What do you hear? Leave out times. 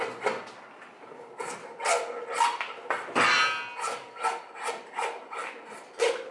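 A homemade drawknife, made from an old planer blade, shaving bark off a log in quick repeated strokes, each a short, sharp scrape of the blade through the bark.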